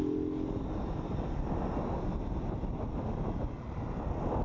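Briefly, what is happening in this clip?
Honda motorcycle engine accelerating.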